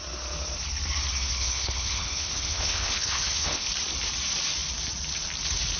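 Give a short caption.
Elephant showering itself with its trunk: a steady hiss of water spray over a low rumble.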